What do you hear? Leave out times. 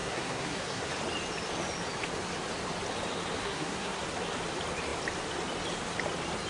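Waterfall of many thin streams spilling over a mossy rock face, a steady rushing, splashing hiss of falling water.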